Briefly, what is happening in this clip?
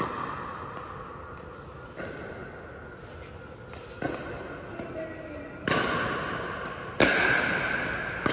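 Pickleball rallies: paddles striking a hollow plastic pickleball, with the ball bouncing on the court, each sharp pock ringing and echoing around the hall.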